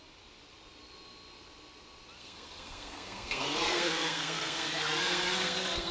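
AEE AP9 quadcopter's motors and propellers spinning up for takeoff. A faint whir grows from about two seconds in, then about three seconds in it jumps to a loud whine of several tones that dips and then climbs in pitch as the drone lifts off.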